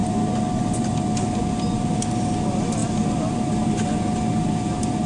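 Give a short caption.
Boeing 777's twin jet engines at takeoff thrust, heard inside the cabin as a steady, loud rumble with a constant whine on top, as the airliner lifts off the runway. A few faint ticks sound over it.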